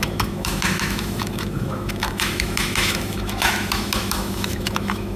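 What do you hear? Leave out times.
Handling noise from a Sony HDR-CX405 camcorder turned over in the hands: irregular light clicks and taps of fingers on its plastic body, over a faint steady hum.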